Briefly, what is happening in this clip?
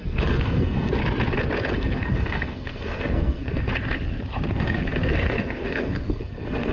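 Mountain bike riding fast down dirt singletrack: wind buffeting the microphone over tyre noise on the dirt, with the bike rattling and knocking over bumps.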